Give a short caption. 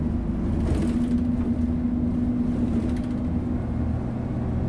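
Dennis Dart bus's diesel engine and Allison automatic gearbox heard from inside the saloon while the bus drives: a steady drone that changes pitch several times.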